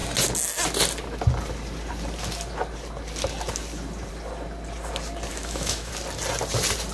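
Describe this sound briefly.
Plastic shrink-wrap being torn and crinkled off a cardboard kit box by hand: irregular crackling and rustling with scattered sharp clicks, in a few louder clusters.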